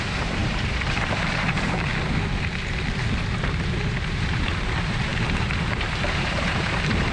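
Wind buffeting the microphone of a camera moving along with a bicycle ride: a steady low rumble with an even hiss of rolling noise over it.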